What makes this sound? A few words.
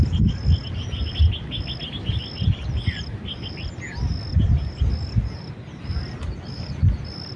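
insect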